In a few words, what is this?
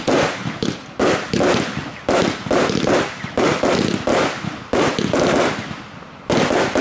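fireworks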